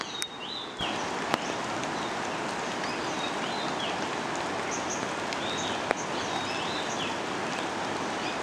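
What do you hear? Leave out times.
Many short bird chirps and calls over a steady rushing of water.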